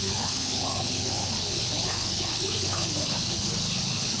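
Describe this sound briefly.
Outdoor background.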